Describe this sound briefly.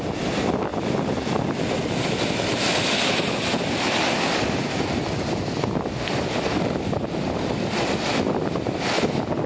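Sea surf breaking and washing over rocks in a continuous rush.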